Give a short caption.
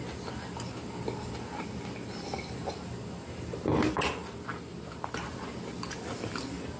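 Close-up chewing and mouth sounds of someone eating a sausage roll.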